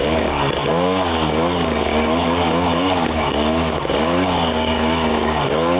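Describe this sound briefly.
Beta trials motorcycle engine, onboard.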